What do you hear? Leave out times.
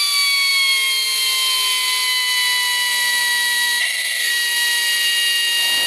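Air drill with a small bit drilling out a cotter pin broken off inside a tie rod end's stud. A few short trigger blips come first.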